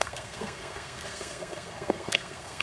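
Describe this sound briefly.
Eating by a crackling wood fire.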